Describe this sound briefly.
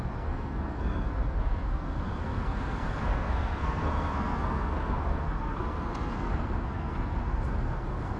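Steady city traffic noise heard from the bridge walkway: a continuous deep rumble of vehicles, with no breaks.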